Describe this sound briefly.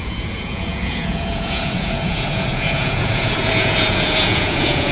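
Jet engines of a Biman Bangladesh Boeing 777 on final approach, growing steadily louder as the airliner comes in low and close. A whining tone in the engine noise slowly falls in pitch as it passes.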